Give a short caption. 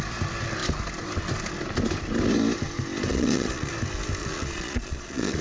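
A 250cc two-stroke Yamaha dirt bike engine revving up and down under load as the rider works the throttle over rough trail, heard from the rider's position on the bike.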